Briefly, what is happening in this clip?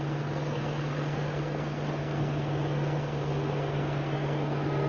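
Kubota M6060 tractor's four-cylinder diesel engine running steadily while mowing hay.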